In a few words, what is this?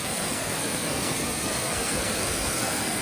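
creek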